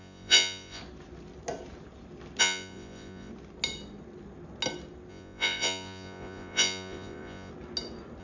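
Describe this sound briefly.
Serving spoons knocking against a ceramic bowl as a salad is tossed: well over a dozen sharp, irregularly spaced clinks, each with a brief ring, over a soft sound of the food being stirred.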